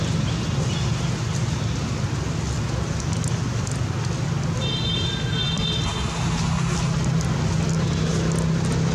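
A motor engine running steadily with a low hum that grows louder over the last few seconds. A short high-pitched call sounds about five seconds in.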